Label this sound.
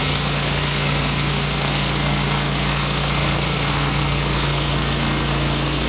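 sawmill engine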